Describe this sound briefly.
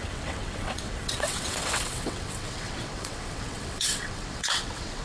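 A metal camping mug being handled: scattered faint clicks and taps.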